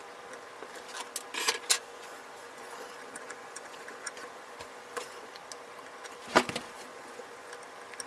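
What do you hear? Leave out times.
Scattered small clicks, taps and scrapes of a hand tool and fingers working on the circuit boards inside an open shortwave receiver's chassis, prying out blown grain-of-wheat lamp bulbs.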